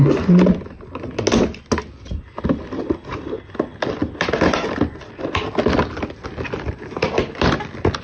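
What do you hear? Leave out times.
A cardboard retail box being opened by hand: tape and a sticker peeled off, the flap worked open and a plastic tray drawn out.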